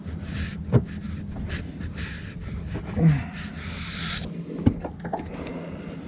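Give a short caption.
Hands working a CV axle back into the front knuckle of a Honda Rincon ATV: scattered metal clicks and several sharper knocks, with rubbing and rustling, over a low steady hum.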